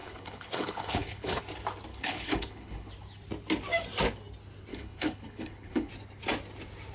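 Scattered light clicks and knocks from handling a wall-mounted wooden pop-out table hung on chains and a folding table being lifted out of it, irregular and a second or so apart.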